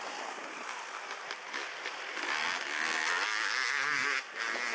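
Off-road dirt bike engine revving up and down as the bike labours through mud, its pitch wavering; loudest between about two and four seconds in.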